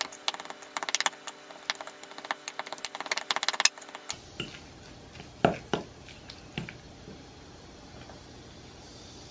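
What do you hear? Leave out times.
Metal fork tapping and scraping against a small glass bowl while avocado is mashed.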